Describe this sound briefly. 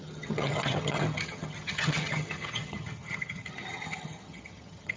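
Handling sounds: a paper tissue rustling and scattered clicks and knocks as a small plastic plug-in power adapter and its circuit board are handled and fitted back together.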